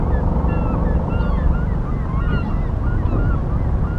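A flock of birds calling, many short overlapping calls throughout, over a steady low rumble of wind on the microphone.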